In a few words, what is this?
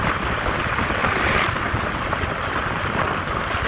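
motorcycle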